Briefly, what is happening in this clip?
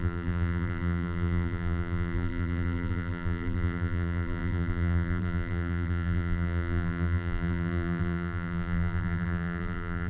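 BMW S1000RR's inline-four engine running at road speed, its note slowly rising and falling a few times as the throttle changes, under heavy wind rumble on the bike-mounted microphone.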